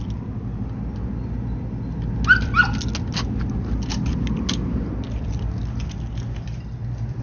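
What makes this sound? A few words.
keys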